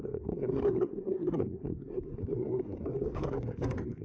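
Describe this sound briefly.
A boat engine's steady drone heard underwater, picked up by a submerged camera.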